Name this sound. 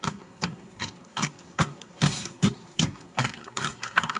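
kitchen utensil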